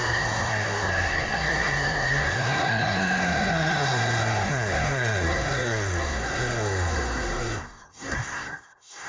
HyperSpeed Charger Malfunction
It looks like the win will go to Danny Zucco, as I blew my HyperSpeed-Charger . ...Next time.
engine, fast, hyper, hyper-charger, hyperspace, hyperspeed, jet, loss, malfunction, off, propulsion, speed, super-charger, then, turbo-charger